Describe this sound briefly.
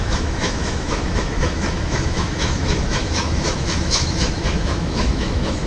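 Steam locomotive working a train at a distance: a hissing, steady rhythm of exhaust beats.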